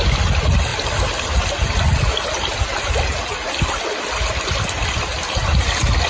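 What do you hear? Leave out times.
A small forest creek babbling over stones, with irregular low rumbles coming and going underneath.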